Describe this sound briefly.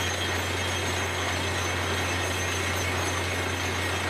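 Truck-mounted borewell drilling rig running steadily at normal compressor pressure. Its engine and air compressor make a constant low hum, over a dense rushing noise as compressed air blows dust and cuttings out of the hole.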